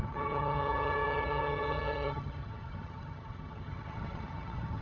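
A vehicle horn honks once, a steady two-tone chord held for about two seconds, over the low rumble of street traffic.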